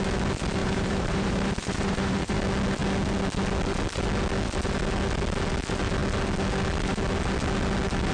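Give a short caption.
Kawasaki KRR150's single-cylinder two-stroke engine running steadily near the top of its rev range at full speed, under heavy wind rush on the microphone.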